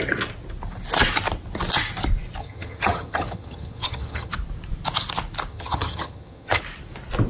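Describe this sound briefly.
Small plastic slime containers handled and glossy slime pulled and dropped into a glass dish.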